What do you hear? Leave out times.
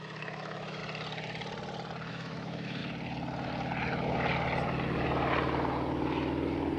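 Yak-55M aerobatic plane's nine-cylinder M-14P radial engine and propeller in flight, loud and close.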